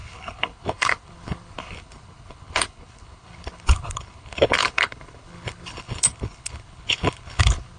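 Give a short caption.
Pastel sticks and a plastic pastel case handled: irregular sharp clicks and clatters of the sticks knocking against each other and the case.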